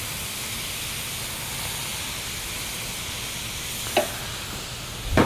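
Shredded zucchini and cream sauce sizzling steadily in a hot skillet, with a couple of brief knocks near the end.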